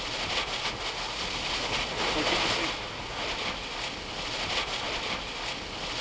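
Wind and rain lashing a vehicle, heard from inside the cabin, rising and easing in gusts as a tornado passes close by.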